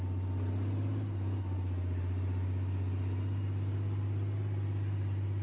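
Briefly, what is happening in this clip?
Lamborghini 1506 tractor's diesel engine running steadily under load while ploughing soft ground, heard from inside the cab.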